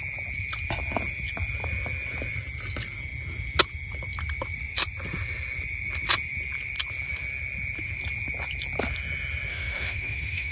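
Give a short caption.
Night insects trilling in a steady chorus on several high pitches, with scattered sharp clicks and crackles over it.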